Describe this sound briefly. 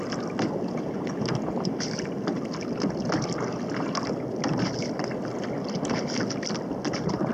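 Small waves lapping and slapping irregularly against a fishing kayak's hull, with wind buffeting the microphone.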